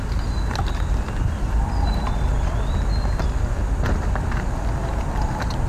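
Coconut-leaf strips rustling and giving sharp clicks and snaps as they are woven by hand, over a steady low rumble.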